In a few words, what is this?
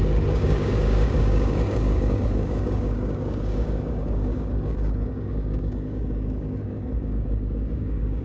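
vehicle engine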